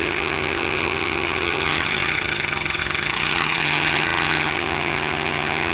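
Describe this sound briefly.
Swaraj 855 tractor's three-cylinder diesel engine revved up and held at high revs.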